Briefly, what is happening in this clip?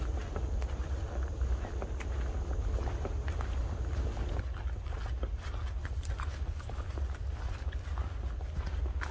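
Footsteps of a hiker walking along a sandy, leaf-strewn trail.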